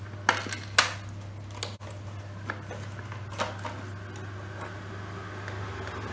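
Plastic UPS casing being handled, giving a few sharp clicks and knocks, the loudest about a second in, over a steady low hum.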